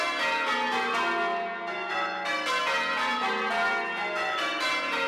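A ring of eight church bells hung on wheels for full-circle change ringing, struck one after another in quick succession. Each stroke's ring overlaps the next in a continuous run of bell tones.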